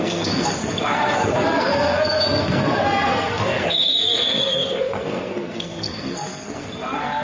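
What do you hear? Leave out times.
Players and onlookers shouting during a futsal match in a large hall, with the hollow thuds of the ball being kicked and bouncing on the hard court.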